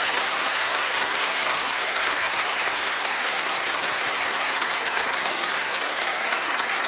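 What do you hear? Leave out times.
Audience in a church applauding: a long, steady round of dense clapping.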